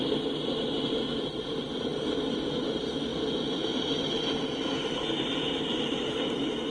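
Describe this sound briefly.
Freight train passing, a steady mechanical noise: Norfolk Southern diesel locomotives running by.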